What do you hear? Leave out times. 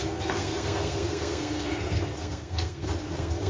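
Water running steadily from a kitchen tap into a sink.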